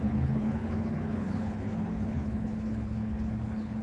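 A clustered swarm of honeybees buzzing, a steady, even drone from the massed bees.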